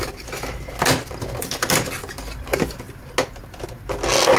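Hands prying open a cardboard advent calendar door and handling the packaging inside: irregular short clicks, scrapes and rustles, with the loudest rustle near the end.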